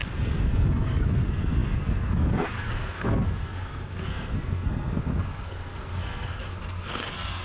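Wind buffeting an action camera's microphone on a moving bicycle, with rumble from the tyres on rough, cracked pavement. A couple of short knocks come a little after two and a half seconds in, as the bike jolts over the broken surface.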